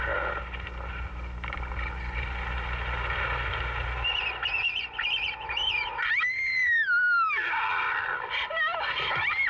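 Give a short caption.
Werewolf howls in a film soundtrack.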